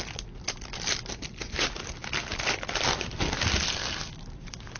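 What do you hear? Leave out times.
Foil trading-card pack wrappers crinkling and tearing as the packs are handled and ripped open.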